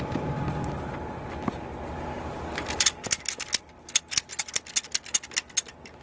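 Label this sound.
tow strap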